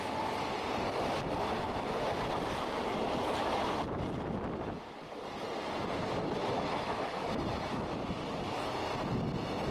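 Container wagons of a freight train rolling past at speed: a steady noise of steel wheels on rail with clicks as the wheels cross rail joints. The noise dips briefly about halfway through, as a run of empty flat wagons passes.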